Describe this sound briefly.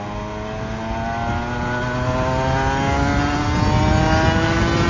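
Cagiva Mito 125's single-cylinder two-stroke engine pulling under acceleration, its pitch rising slowly and steadily as it grows louder.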